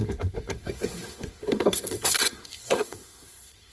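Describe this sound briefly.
Rattling and clinking as a trolling motor's coiled power cable and its alligator battery clips are unwound and handled, with several sharp clicks.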